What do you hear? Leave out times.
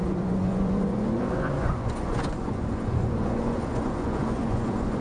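Nissan 300ZX Twin Turbo's 3.0-litre twin-turbo V6 heard from inside the cabin, driven hard through an autocross course: the engine note climbs in pitch under acceleration again and again, dropping back each time the driver lifts or brakes for the next turn.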